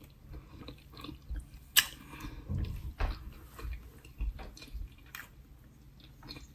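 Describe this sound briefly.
A person chewing and biting food close to the microphone.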